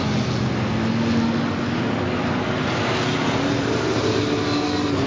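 Engines of several compact pickup trucks racing together on a short oval track, a steady mix of engine notes rising and falling as the trucks pass.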